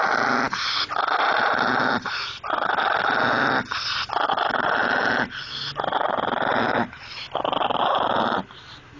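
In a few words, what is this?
dog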